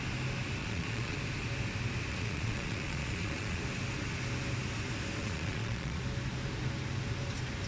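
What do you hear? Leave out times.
Steady hum and whir of cooling fans in a telecom equipment room, with a constant low drone and a faint higher whine.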